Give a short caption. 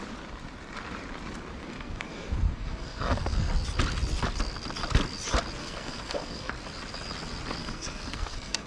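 Yeti SB150 mountain bike rolling along a dry dirt singletrack: tyres crunching over dirt and small rocks with scattered clicks and knocks from the bike.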